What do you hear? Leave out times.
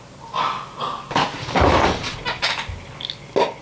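A person breathing hard and gagging in a series of short, noisy bursts after a foul-tasting Bean Boozled jelly bean.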